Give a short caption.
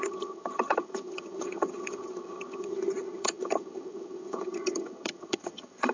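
Small clicks, taps and light metallic rattles of tiny diecast car parts (wheels, thin metal axles, screws and a plastic chassis) being picked up, fiddled with and set down on a work mat, in irregular bursts.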